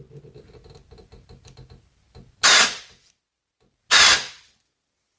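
Two short blasts of compressed air from an air blow gun, about a second and a half apart, forced into an engine block's oil drilling to test that the spring-loaded oil squirter opens and squirts. Faint quick soft ticks come before the blasts.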